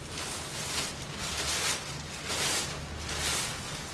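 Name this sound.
plastic wrap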